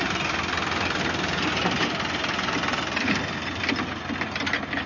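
Sonalika DI 750 tractor's diesel engine running steadily as the tractor tows a trailer away.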